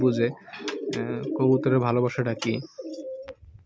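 Domestic pigeons cooing close by, a run of low rolling coos that stops about three seconds in, then one short coo and a few light clicks.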